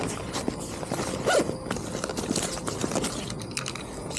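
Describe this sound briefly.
Close handling noise: irregular crunches, scrapes and clicks as hands move gear about in the grass right by the camera's microphone.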